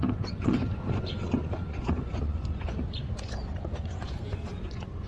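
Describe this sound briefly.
A man chewing a mouthful of fried rice, with many short wet mouth clicks and smacks over a low steady rumble.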